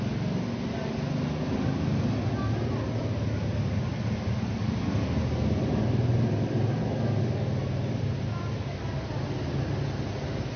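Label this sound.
refrigeration unit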